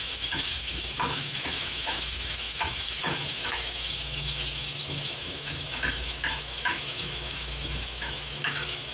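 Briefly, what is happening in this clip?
Sliced ginger sizzling in hot oil in a frying pan, a steady hiss, with scattered clicks and scrapes of a spoon stirring it in the pan.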